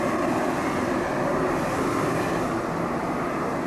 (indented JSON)
{
  "title": "Oxford, Oxfordshire, Reino Unido - Soundwalk towards Bonn Square",
  "date": "2014-08-04 14:21:00",
  "latitude": "51.75",
  "longitude": "-1.26",
  "altitude": "73",
  "timezone": "Europe/London"
}